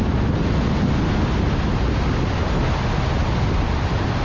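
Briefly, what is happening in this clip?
Steady rushing road noise of a car driving along, with tyre, engine and wind noise blended into one constant roar.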